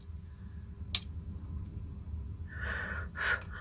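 Handling clicks from a plastic oscilloscope case and its circuit board during soldering: one sharp click about a second in and another near the end, with a breath out between them, over a low steady hum.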